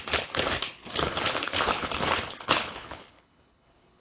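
Packaging crinkling and rustling as items are rummaged through and handled, in short uneven rustles that cut off suddenly about three seconds in.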